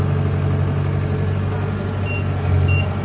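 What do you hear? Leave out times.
Tracked rice combine harvester's diesel engine running steadily.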